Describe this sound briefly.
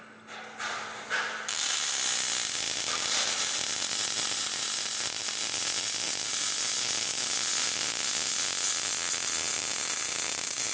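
Robotic MIG welding arc on a steel truss joint, crackling and sizzling steadily.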